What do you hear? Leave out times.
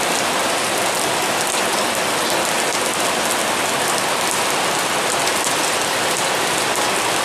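Steady rain falling, a continuous even hiss flecked with many small raindrop ticks.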